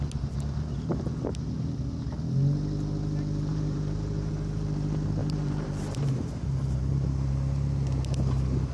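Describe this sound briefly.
Off-road 4x4 engine running steadily at idle close by.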